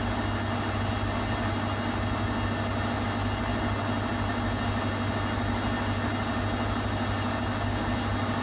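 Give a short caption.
Schulthess Spirit 6155 washing machine spinning empty at 1000 rpm: a steady motor hum with high whining tones.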